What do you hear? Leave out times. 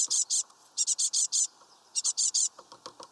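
Great tit fledglings begging.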